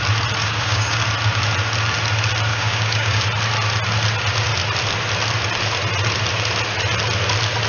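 OO gauge model freight train of bogie hopper wagons running past close by, its wheels rolling and rattling steadily over the track, over a steady low hum.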